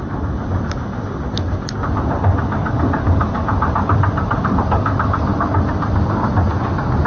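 Escalator running: a steady low machine hum, with a fast, even clicking from the moving steps that sets in about two seconds in. There are a few sharp clicks before it.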